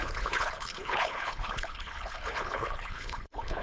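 Legs wading through shallow seawater, an uneven sloshing and swishing of water with no steady rhythm.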